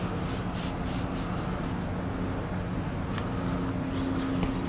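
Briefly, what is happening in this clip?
Small birds chirping now and then over a steady low mechanical hum, with a few faint clicks.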